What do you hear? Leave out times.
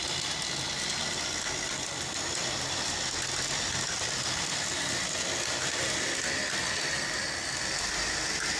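Bachmann Peter Witt model streetcars running on the track: a steady whirr of small electric motors with a faint whine and frequent light clicks from the wheels on the rails.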